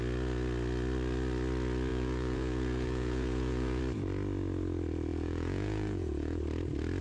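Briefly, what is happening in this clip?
Sport quad (ATV) engine running hard under throttle.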